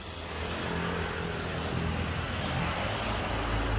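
A motor vehicle going by on the road, its engine and tyre noise swelling over the first second or two and staying loud, over a steady low hum.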